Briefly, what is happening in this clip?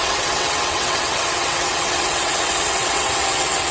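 Chainsaw engine running at high revs with a steady pitch.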